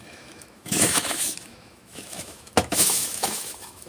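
Thin plastic bag crinkling and rustling as small boxed items inside it are pushed around by a gloved hand, in two bouts, the second starting with a sharp click.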